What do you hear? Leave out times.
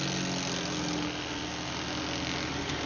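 Ferguson tractor engine running steadily, driving a PTO-powered Bearcat wood chipper.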